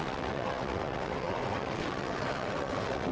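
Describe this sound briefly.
Busy gym room noise: a steady rumble with indistinct voices in the background.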